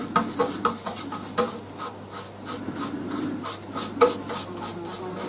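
Paintbrush stroking paint onto the sheet-copper lamp top: a quick, irregular run of short scratchy brush strokes, a few a second, that stops near the end.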